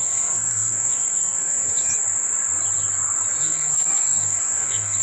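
A steady, high-pitched insect trill that holds one unbroken pitch throughout.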